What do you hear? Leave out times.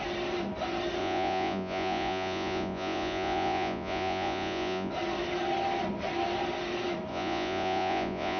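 Wide-format roll inkjet printer printing: the print-head carriage shuttles back and forth across the media with a steady motor whine.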